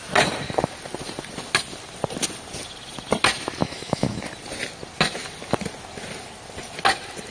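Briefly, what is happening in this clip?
Wood being chopped.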